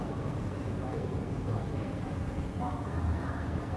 "Terrace one hour after sunset last April’s day walking around with radio in the time of COVID19" Soundscape with radiowalk
Chapter CLXX of Ascolto il tuo cuore, città. I listen to your heart, city
Friday, April 30th, 2021. Fixed position on an internal terrace at San Salvario district Turin, one year and fifty-one days after emergency disposition due to the epidemic of COVID19. I walked all-around at the beginning with my old National Panasonic transistor radio, scanning MW from top (16x100) to down (5.3x100) frequencies.
One year after a similar recording on the same date in 2020 (61-Terrace at sunset last April day).
Start at 9:25 p.m. end at 9:58 p.m. duration of recording 33'33'', sunset time at 8:32 p.m.